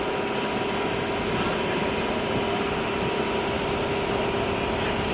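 Steady drone of a running military aircraft on the apron, an even rushing noise with a held low hum.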